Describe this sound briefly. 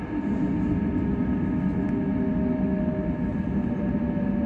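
Cabin sound of an Airbus A320neo taxiing: a steady engine whine with several held tones over a low rumble.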